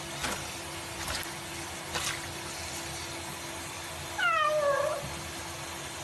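A cat meows once about halfway through, a single call falling in pitch, over the steady rush of a tap running into a water-filled sink.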